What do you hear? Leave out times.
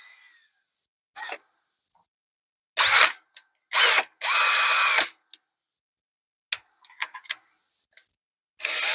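Cordless drill with a high motor whine.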